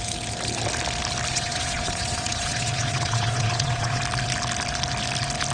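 Water jetting steadily out of the end of a drain hose and splashing onto gravel, with a faint steady thin tone beneath it. The stream is being forced out at a fast rate by a Milwaukee M18 cordless transfer pump draining a water heater.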